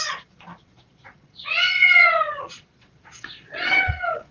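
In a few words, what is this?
cat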